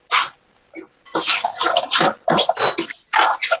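A fork scraping and clinking in a glass bowl in quick, irregular strokes, stirring mashed sweet potato with eggs, oil and syrup. It comes over a video call, cutting in and out between strokes.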